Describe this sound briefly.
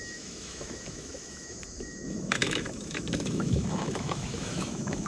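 Wind rumbling on the microphone with a few light clicks.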